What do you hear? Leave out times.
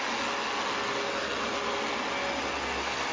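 Dyson upright vacuum cleaner running steadily over carpet: a loud, even rush of suction noise with a faint steady hum.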